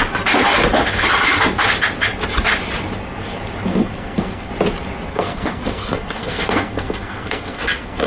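Irregular light taps, clicks and rustles of a thin wooden wing skin sheet being set down on a model aircraft wing and pressed and shifted into place by hand. There are fewer of them in the middle.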